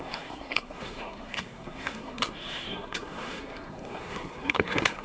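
Close-miked eating sounds: wet clicks and squelches as a hand mixes rice into thick mutton liver curry, along with chewing, with a louder cluster of clicks about four and a half seconds in.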